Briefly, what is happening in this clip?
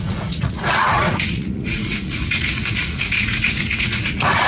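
Aerosol spray can of black paint hissing in short bursts, dusting a light coat over plastic tail-light surrounds, with a few louder bursts among them.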